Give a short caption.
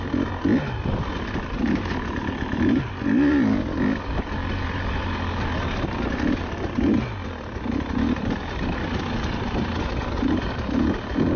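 Husqvarna dirt bike engine under hard riding.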